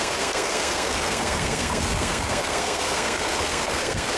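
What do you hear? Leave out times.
Steady rain falling, an even hiss.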